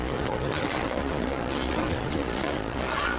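A cardboard breast pump box being opened and handled: scattered soft scrapes and light taps of the cardboard over a low steady hum.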